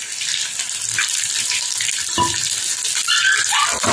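Breaded chicken fingers deep-frying in hot oil, a steady sizzle. A metal slotted spoon knocks once about two and a half seconds in, then scrapes and clinks in the pan near the end.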